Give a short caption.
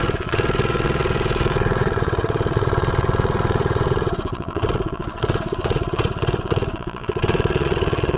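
Small 79cc single-cylinder four-stroke engine on a mini bike running as it is ridden.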